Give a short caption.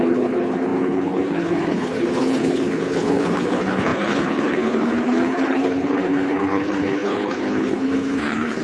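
Racing superbike engines at high revs, their pitch rising and falling over and over as the bikes accelerate, shift and brake past the trackside.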